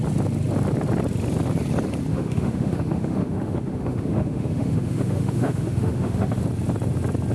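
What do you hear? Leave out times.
Royal Enfield Hunter 350's single-cylinder engine running steadily under way, with wind buffeting the microphone.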